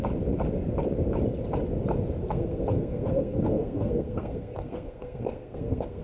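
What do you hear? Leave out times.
A horse's shod hooves clip-clopping on a tarmac road at a walk, with sharp, evenly spaced strikes in a steady rhythm.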